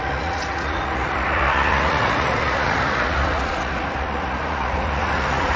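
Noise of a passing vehicle, swelling about two seconds in and easing off again.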